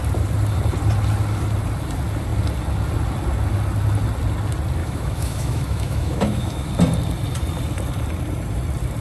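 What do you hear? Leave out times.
Egg frying in oil in a pan on a wood stove top, a steady crackly sizzle over a low rumble.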